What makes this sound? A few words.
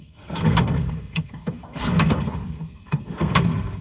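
outboard motor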